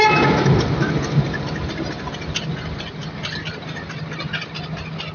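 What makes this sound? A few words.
train horn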